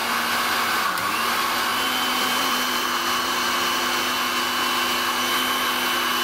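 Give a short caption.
Butterfly Rapid 750-watt mixer grinder running with its juicer jar, blending carrot and beetroot into juice: a loud, steady motor hum with a high whine.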